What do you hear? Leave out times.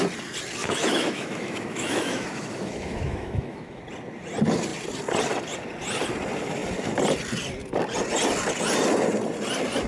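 Radio-controlled monster trucks driving on a dirt track, their motors and tyres rising and falling with the throttle.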